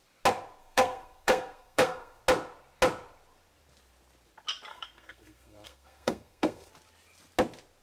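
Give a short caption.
Mallet blows knocking timber-frame joints home.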